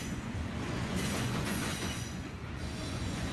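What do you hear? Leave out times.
Union Pacific double-stack container train rolling past.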